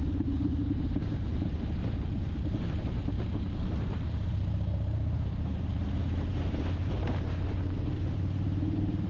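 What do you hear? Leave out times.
Engine of a moving road vehicle running at a steady low drone, heard on board with tyre and wind noise.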